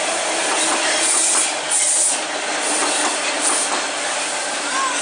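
TTC T-1 subway train running along the open-cut track, a steady rolling noise with scattered clicks from the wheels, easing slightly as the train moves away.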